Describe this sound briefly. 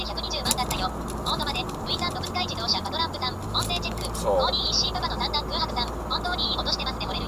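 Toyota Alphard's 2.4-litre engine heard through an exhaust with a straight pipe in place of the centre section, a steady low drone while driving.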